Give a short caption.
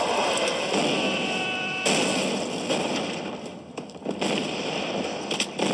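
Artillery barrage on a film soundtrack: shell explosions one after another over a continuous hiss of flying debris.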